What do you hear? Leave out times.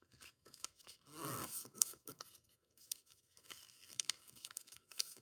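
A sheet of origami paper being folded and creased by hand.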